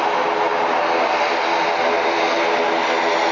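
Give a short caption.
Helicopter turbine engine running steadily on the ground: a loud, steady whine over a hum.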